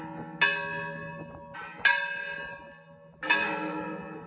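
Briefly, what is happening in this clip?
A church bell swung full circle on its wooden headstock.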